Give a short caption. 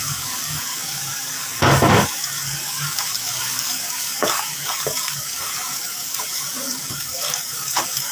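Sliced onions frying in oil in a nonstick wok, a steady sizzle, as red chili powder, salt and turmeric are stirred in. A slotted plastic spatula scrapes and knocks against the pan.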